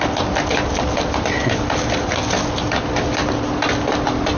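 Hens pecking food from a dish, their beaks tapping it in quick, irregular clicks, several a second.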